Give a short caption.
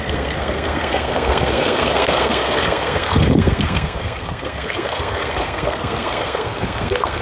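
Water washing and lapping against shore rocks, with a few low thumps.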